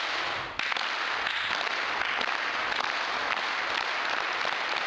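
Large crowd of junior-high kids applauding and cheering. The noise surges right at the start, swells again about a second in, and then holds steady and loud.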